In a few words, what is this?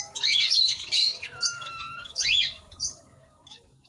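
bird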